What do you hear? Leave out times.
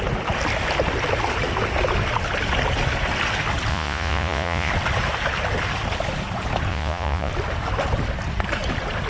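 Water rushing and splashing along the hull of a paddled sit-on-top kayak, with splashes from the paddle blades at each stroke over a steady low rumble.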